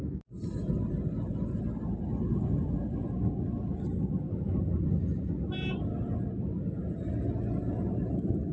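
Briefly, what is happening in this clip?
Steady road and engine noise inside a moving Suzuki car.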